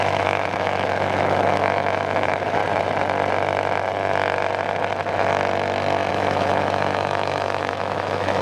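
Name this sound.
plate compactor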